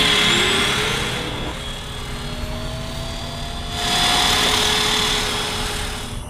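Robot vacuum whirring: a steady mechanical drone with a slowly rising whine over the first few seconds, swelling again a little past the middle.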